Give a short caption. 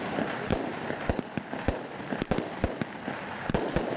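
Consumer fireworks set (Broekhoff Tornado Superset) firing.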